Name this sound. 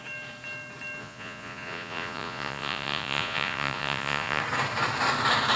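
steam locomotive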